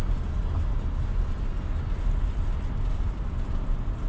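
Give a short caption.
Steady low rumble of a car driving on the road, heard from inside the cabin: tyre and engine noise.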